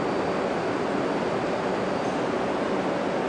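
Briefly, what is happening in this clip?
Steady, even rushing noise of an underground subway station.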